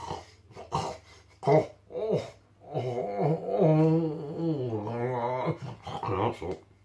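A man humming with his mouth full while chewing a chip: a few short grunts, then a long, wavering 'mmm' of enjoyment in the middle.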